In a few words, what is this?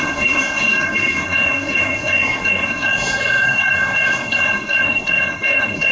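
crossing bell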